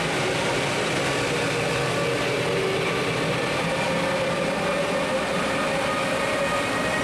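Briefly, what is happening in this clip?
ÖBB class 1216 Siemens Taurus electric locomotive of a Railjet, heard close up.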